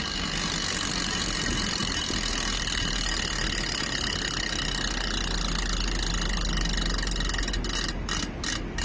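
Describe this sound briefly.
Rear hub freehub of a Mavic R-SYS Premium wheel ratcheting: the pawls click so fast that they make a continuous buzz.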